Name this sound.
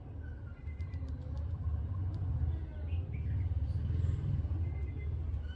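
vehicle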